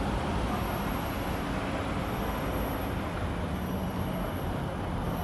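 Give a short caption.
Steady city road traffic: a continuous low rumble and hiss of passing vehicles.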